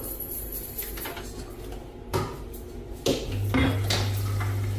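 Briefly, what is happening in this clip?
Stainless-steel pot, its lid and a ceramic pudding dish clinking and knocking as the dish is lifted out of its water bath and set down on the gas hob's grate, with a little water dripping.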